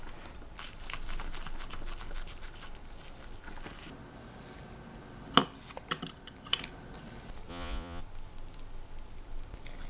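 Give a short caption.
Close-up bench handling of a vintage Swiss AS 1123 wristwatch movement during disassembly.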